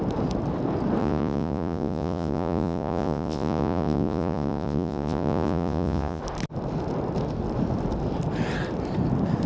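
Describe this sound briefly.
Steady wind noise on the microphone of a handlebar-mounted camera on a road bike moving at speed, mixed with tyre noise on the road.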